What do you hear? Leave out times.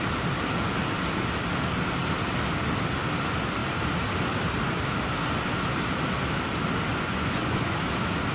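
Mistaya River whitewater roaring through a narrow rock slot canyon: a steady, unbroken rush of fast-moving water.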